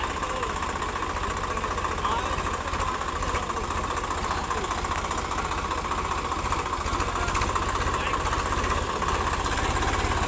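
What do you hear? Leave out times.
Swaraj tractor's diesel engine running steadily as it hauls a loaded trailer.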